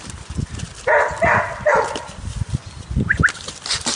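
Three short animal calls in quick succession about a second in, then two brief high-pitched yips a little after three seconds, with faint thuds of movement in the pen between them.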